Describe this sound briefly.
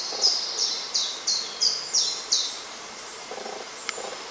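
Woodland songbirds singing.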